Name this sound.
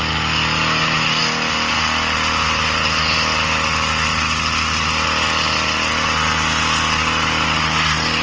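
hedge trimmer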